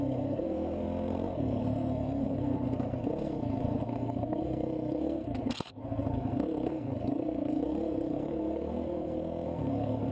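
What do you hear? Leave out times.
Honda CRF450X's single-cylinder four-stroke engine pulling along a dirt trail, its pitch rising and falling as the throttle is worked on and off.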